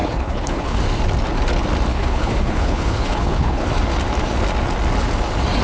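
Wind rushing over a GoPro's microphone on a moving bicycle, a steady low rumble mixed with tyre and road noise, with one knock about three and a half seconds in.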